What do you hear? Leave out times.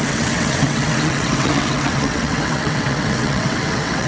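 Diesel dump truck engine running as the truck raises its tipper bed to unload soil.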